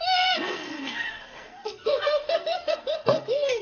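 A young child laughing in two bouts of quick, high-pitched 'ha-ha-ha' pulses, each ending in a drawn-out falling note: the first just after the start, the second from about two seconds in until near the end.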